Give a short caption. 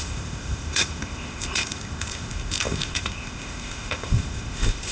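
Scattered clicks and knocks of hand work as fittings are taken off by hand.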